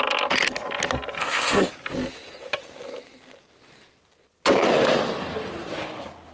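A single rifle shot from a Howa 1500 Superlite bolt-action hunting rifle about four and a half seconds in, its report echoing away over about two seconds. Before it comes a run of sharp metallic clicks and knocks.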